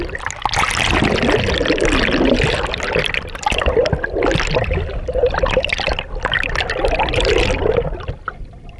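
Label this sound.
water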